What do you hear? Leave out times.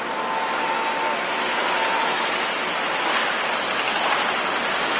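Steady, even noise of heavy machinery and traffic heard at a distance across a demolition site, with no distinct engine note or impacts.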